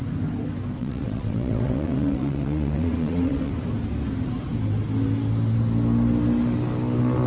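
City street traffic: vehicle engines running close by, their pitch shifting as they pull away and pass.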